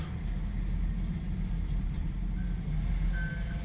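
Pickup truck engine idling, a steady low rumble heard from inside the cab. In the second half come a few short, faint high beeps from a reversing alarm.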